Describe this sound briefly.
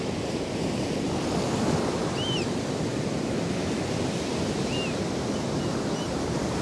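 Ocean surf breaking and washing up a sandy beach in a continuous rush that swells several times as waves crash.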